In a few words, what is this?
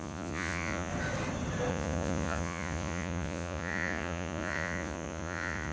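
crow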